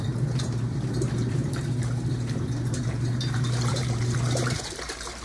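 Costway twin-tub mini washing machine agitating a wash load: a steady motor hum under water and laundry sloshing in the wash tub. The hum stops abruptly about four and a half seconds in.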